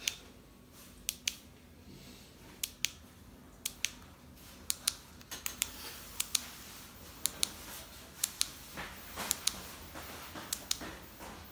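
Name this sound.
remote control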